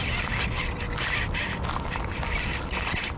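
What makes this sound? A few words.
footsteps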